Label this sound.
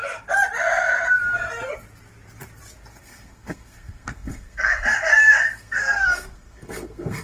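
rooster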